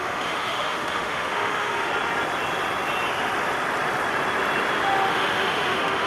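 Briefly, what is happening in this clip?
Steady road traffic noise with vehicle horns tooting now and then, short high-pitched honks.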